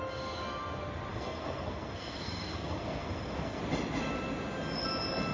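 Former JNR 413 series electric multiple unit pulling into a station platform, its wheels and running gear rumbling louder as it comes close, with a short high squeal about four and a half seconds in.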